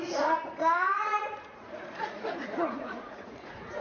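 Speech: a woman talking into a microphone for about a second and a half, then quieter chatter.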